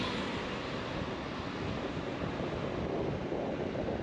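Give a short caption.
Motorcycle on the move in traffic: wind rushing over the on-board microphone with the engine running underneath.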